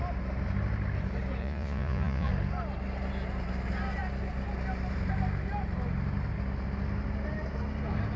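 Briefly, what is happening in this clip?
Volvo BV 202 tracked carrier's engine running while the vehicle sits in swamp water and mud.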